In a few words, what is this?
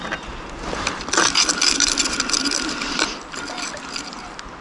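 handling noise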